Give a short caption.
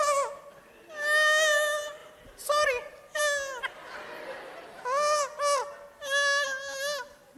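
A man doing a comic vocal impression of a mosquito and a fly fighting in a high, squealing falsetto. It is a string of short rising-and-falling squeals broken by a few longer wavering notes.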